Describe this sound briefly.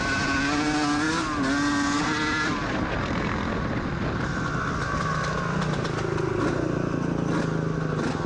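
Dirt bike engine running under way, its pitch repeatedly rising and falling as the rider accelerates and eases off.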